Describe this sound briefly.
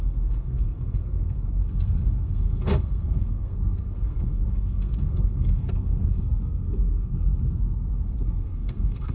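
Car driving along a dirt road, heard from inside the cabin: a steady low rumble of engine and tyres.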